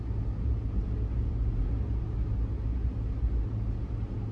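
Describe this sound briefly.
Steady low rumble of the Toronto Pearson Terminal Link's cable-hauled people-mover car running along its elevated guideway, heard from inside the car.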